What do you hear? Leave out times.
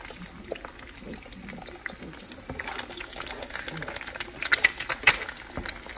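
Eggs frying in hot oil in a nonstick pan.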